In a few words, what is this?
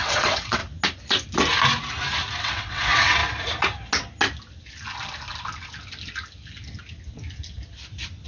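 frying oil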